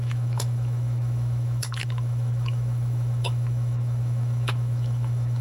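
A steady low hum, with a few short sharp clicks spread through it.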